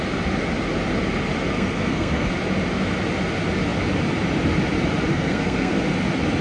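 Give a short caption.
Drying blowers of an Istobal M12+ rollover car wash, blowing through the fixed roof drying nozzle.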